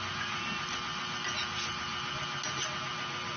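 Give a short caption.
Metal spoon clicking and scraping against a stainless steel pan while stir-frying greens and ground meat, over a steady hum.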